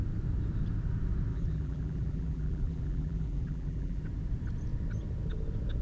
Green Ln, Malton, UK - muck spreading ...
muck spreading ... two tractors at work ... dpa 4060s in parabolic to MixPre3 ... bird calls ... red-legged partridge ... pheasant ... meadow pipit ... crow ...